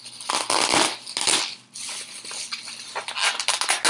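Crinkling and rustling of paper packaging handled close to the microphone, with sharp knocks about a second in, again half a second later, and near the end.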